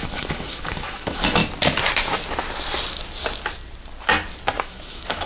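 Paper banknotes rustling as they are handled and set into a stack, with scattered light taps and clicks.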